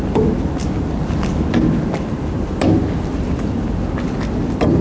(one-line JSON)
{"title": "Ritterstraße, Berlin, Germany - Lockdown Aquahof, empty except for dripping pipes", "date": "2020-11-01 16:23:00", "description": "Quiet in the small old-style Hinterhof Aquahof. Everything is closed. It has recently rained and the drain pipes are still dripping. Sound sometimes filters in from outside. I am the only one there. My footsteps are barely audible.", "latitude": "52.50", "longitude": "13.41", "altitude": "36", "timezone": "Europe/Berlin"}